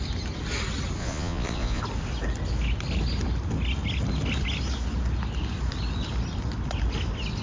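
Outdoor rain ambience: steady low noise with a few sharp taps of raindrops on a clear plastic umbrella overhead. Birds chirp faintly in the background near the middle.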